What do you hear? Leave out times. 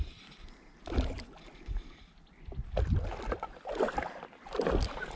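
Water splashing in irregular bursts as a hooked fish thrashes at the surface in the shallows while being played on a fly rod.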